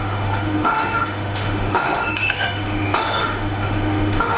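Metal spoon clinking against a small stainless-steel saucepan as sauce is scooped out, several light ringing clinks about a second apart, over a steady low hum.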